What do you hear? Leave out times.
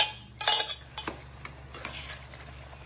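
Steel ladle scraping and clinking against a steel pot and a non-stick pan as cooked mutton and potatoes are spooned into hot masala, with a light sizzle and stirring.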